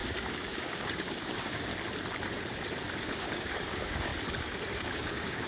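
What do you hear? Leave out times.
Water gushing steadily from an irrigation borehole's discharge pipe and splashing into a concrete canal, a continuous rushing pour from the running well pump.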